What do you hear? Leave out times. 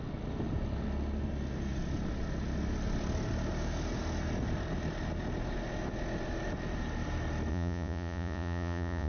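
Piaggio Beverly 300 scooter's single-cylinder engine running steadily on the road, with a low rumble and wind rushing over the microphone.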